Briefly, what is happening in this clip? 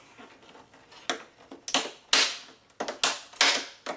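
Plastic bezel strip of an LCD TV's LED backlight panel being pried off by hand, its clips and edges snapping and cracking in irregular runs of sharp snaps with short pauses between.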